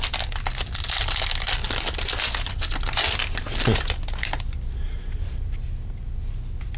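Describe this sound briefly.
Foil wrapper of a Topps baseball card jumbo pack being torn open and crinkled.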